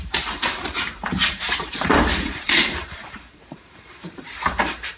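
Hands and forearms slapping and tapping in a fast partner flow drill, with two heavier thuds about two and three seconds in as a partner is taken down onto a foam mat. A few soft taps and shuffles follow in a quieter stretch.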